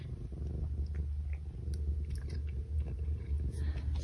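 A domestic cat purring softly, a low steady rumble, with a few faint soft ticks over it.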